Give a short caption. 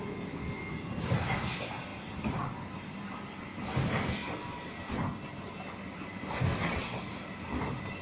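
Automatic tea bag packing machine running.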